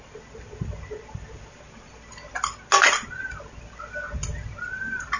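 Small clicks and rattles of plastic and metal parts being handled and fitted at the carburettor of a Stihl MS250 chainsaw, with one louder clatter about two and a half seconds in.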